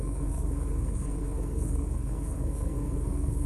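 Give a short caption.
Steady low rumble with a faint constant hum inside a car's cabin.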